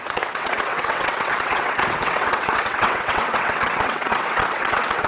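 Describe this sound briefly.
Audience applauding.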